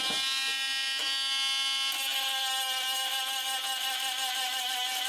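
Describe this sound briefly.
Milwaukee M12 cordless rotary tool with a small grinding stone, running at high speed with a steady whine and grinding the mushroomed head off a rivet on the pressed-steel toy truck body so the rivet can be popped out.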